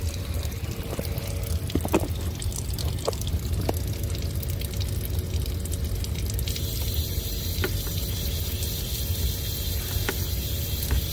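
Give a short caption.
Water spraying and splashing steadily from a leaking valve on CPVC piping, with a steady low hum underneath and a few faint knocks. The water keeps running because the isolation valves are stuck and won't close.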